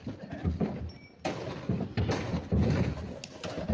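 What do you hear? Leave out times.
Irregular knocks, clinks and scrapes of rock being struck and handled, in an uneven run of sharp hits with no steady rhythm.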